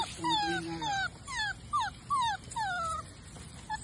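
Puppy whining: a run of about eight high whimpers, each falling in pitch, two to three a second, that stops after about three seconds, with a couple of short faint squeaks near the end.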